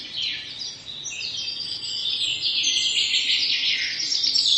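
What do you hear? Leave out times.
Birdsong.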